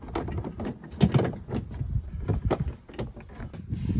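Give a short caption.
Plastic liftgate trim panel being fitted and pressed into place on a Toyota RAV4.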